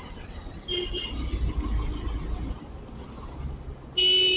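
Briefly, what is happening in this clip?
Busy road traffic with vehicle horns honking over a low engine rumble.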